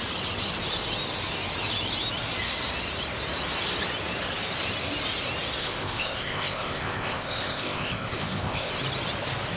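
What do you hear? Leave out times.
Many birds chirping over a steady hum of street traffic.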